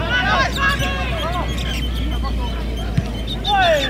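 Distant voices calling and shouting across a football pitch during play, loudest in the first second and again near the end. A single dull thump comes about three seconds in.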